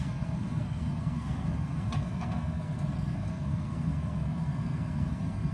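Steady low roar of a glassblowing glory hole's gas burner, with a few faint light clicks of metal tools handling the glass.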